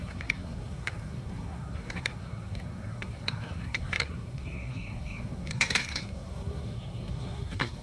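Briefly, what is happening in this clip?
Water splashing and sloshing in a tub as hands move toy cars and floating plastic balls about, with three louder splashes and small plastic clicks in between.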